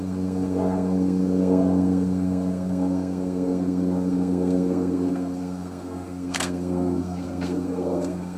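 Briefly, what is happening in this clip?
Steady low hum of an idling vehicle engine, with three sharp clicks.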